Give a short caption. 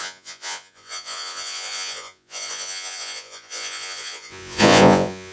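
Hand filing on a steel circular saw blade held in a vise.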